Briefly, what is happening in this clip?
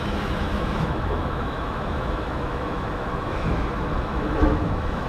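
Steam locomotive running slowly into the platform with a steady low rumble.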